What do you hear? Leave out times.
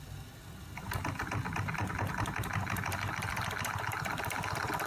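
Antique Georges Carette Model 175 twin oscillating-cylinder toy steam engine running fast under steam, a quick even ticking over a steady hiss.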